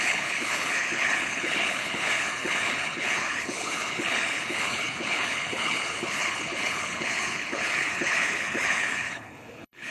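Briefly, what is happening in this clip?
Gas torch flame hissing steadily.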